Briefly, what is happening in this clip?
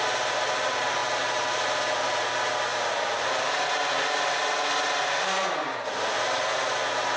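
Taylor 50cc two-stroke engine of a 1/5-scale RC vehicle running steadily while warming up.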